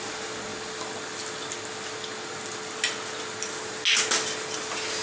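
Soy sauce being shaken out of a glass bottle onto a salad: a faint steady hum, with a sharp click about three seconds in and a few sharper clicks and knocks about four seconds in.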